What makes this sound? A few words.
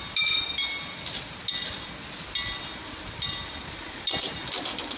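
crossing bell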